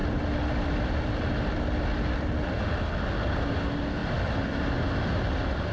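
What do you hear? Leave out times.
Adventure motorcycle riding on a dirt road, its engine running under wind and road noise.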